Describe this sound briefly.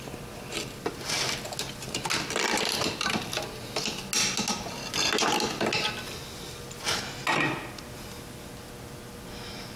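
Metal clinks, taps and scraping as drum brake shoes and their hardware are worked into place on the backing plate by hand and with pliers, in irregular clusters.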